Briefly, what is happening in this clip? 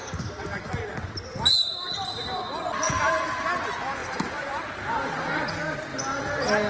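Basketball game on a hardwood gym floor: the ball bouncing as it is dribbled, with short knocks and footfalls, over indistinct shouting from players and onlookers.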